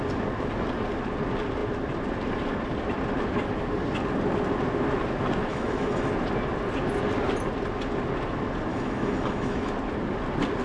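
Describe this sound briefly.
A bicycle rolling along a concrete path: a steady rumble of tyres and wind.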